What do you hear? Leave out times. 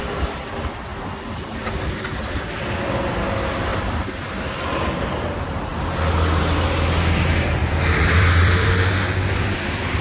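Road traffic passing one vehicle after another on a wet road, tyres hissing, with low engine rumble.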